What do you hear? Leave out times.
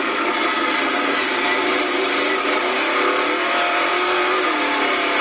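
A 4x4 mud truck's engine running hard, heard from inside the cab, its pitch rising and falling as it is revved.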